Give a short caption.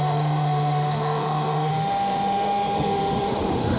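Mariner 15 hp outboard motor running steadily at cruising speed, pushing the boat with a constant engine note.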